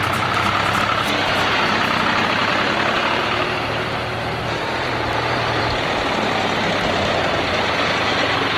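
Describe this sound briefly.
Tractor engine running steadily as the tractor drives along a road.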